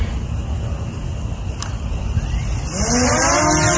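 A faint low rumble, then about three seconds in the DJI Mini SE quadcopter's motors and Master Airscrew propellers spin up, a whine rising in pitch with a hiss as the drone lifts off. This is the second takeoff attempt, with the propellers now matched to the correct A and B arms.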